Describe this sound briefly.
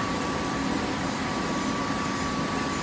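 TCM horizontal hydraulic baler running: a steady machine drone with a few faint steady tones held underneath it.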